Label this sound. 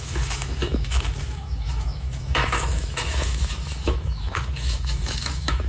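rooster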